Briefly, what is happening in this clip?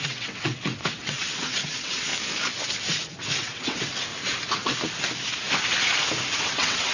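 Tissues rustling and rubbing across a desk as spilled water is wiped up, with scattered small knocks and clicks of objects being moved.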